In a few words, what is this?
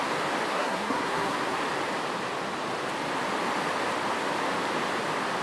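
river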